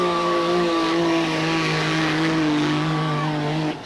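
Dodge Ram pickup's Cummins turbo-diesel engine running at high revs under full load as it drags a pulling sled, its pitch sagging slowly through the run. The engine sound stops abruptly about four seconds in, as the truck makes a full pull.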